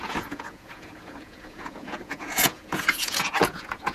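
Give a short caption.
Cardboard graphics-card box being handled and slid out of its sleeve: scattered rubs and scrapes of cardboard on cardboard.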